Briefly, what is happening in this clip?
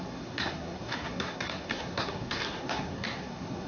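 Keystrokes on a computer keyboard.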